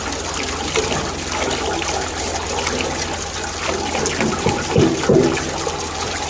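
Water running and trickling steadily, with two loud knocks about half a second apart some four and a half seconds in.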